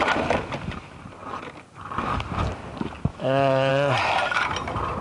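A man's wordless vocal sounds: loud breathy noise, then a short held, wavering 'uhh' about three seconds in.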